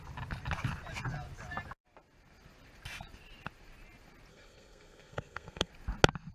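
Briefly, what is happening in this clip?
Water slapping along a boat's hull, wind, and indistinct voices.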